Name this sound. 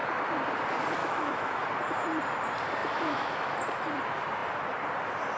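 bird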